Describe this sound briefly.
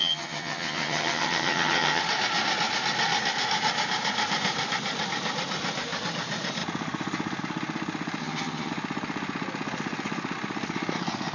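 Miniature steam traction engine running with a fast, even beat, among other working vintage engines.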